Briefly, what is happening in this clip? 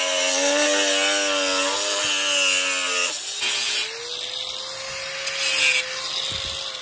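Angle grinder with a cutting disc slicing through the high-carbon steel of an old saw blade: a loud grinding rasp over the motor's whine, which sags in pitch under load, in several long cuts with brief pauses.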